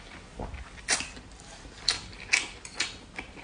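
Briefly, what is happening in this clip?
Close-up eating sounds of noodles being slurped and chewed in short separate bursts, with a metal fork clinking against a ceramic bowl.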